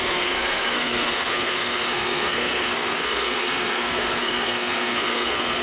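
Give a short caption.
Vacuum-forming equipment running: a steady rushing air hiss from its motor.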